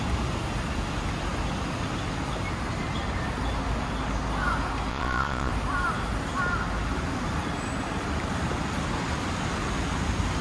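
Steady city street noise with a low traffic rumble, and a crow cawing four times in quick succession midway.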